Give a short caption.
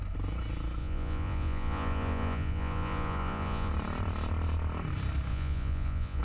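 Dirt bike engine heard from a camera mounted on the bike, running hard and rising and falling in pitch as the throttle is opened and eased off over rough ground, with rattling from the bumps.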